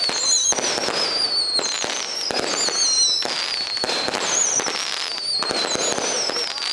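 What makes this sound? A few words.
firework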